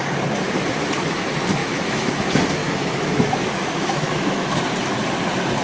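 Shallow stream running over rocks: a steady rush of water, with a few faint clicks on top.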